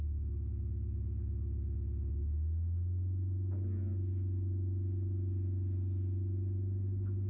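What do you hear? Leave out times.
Honda Civic EK hatchback's engine, fitted with Skunk2 Alpha Series headers, heard from inside the cabin while driving at low revs: a steady low drone whose pitch shifts a few times as the revs change.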